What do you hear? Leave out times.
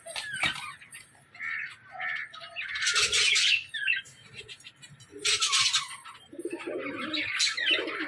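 Mixed aviary birds calling: budgerigars and zebra finches chattering.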